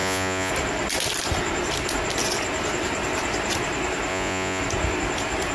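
Craft supplies being handled on a tabletop: a quick cluster of light clicks and taps about a second in, then a few scattered soft ticks, over a steady low hiss.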